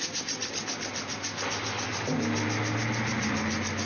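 Crickets chirping in a steady rapid pulse, about ten chirps a second. A low, steady held tone joins them a little over two seconds in.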